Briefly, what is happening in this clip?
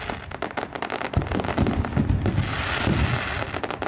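Aerial fireworks display in a dense barrage: a constant rapid crackling of many small pops, with repeated low booms of bursting shells throughout.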